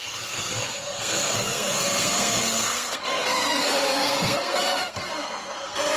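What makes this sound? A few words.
drill press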